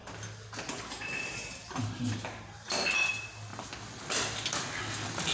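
A few light metallic clinks and clicks from gym equipment, at irregular times, with two short ringing clinks about a second and a half and two and a half seconds in.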